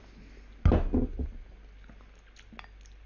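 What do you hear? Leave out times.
A man sipping dark beer from a glass and tasting it: mouth and swallowing noises.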